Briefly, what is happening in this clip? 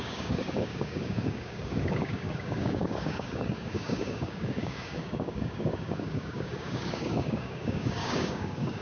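Wind rush and buffeting on the microphone of a moving motorcycle, with its engine and road noise underneath.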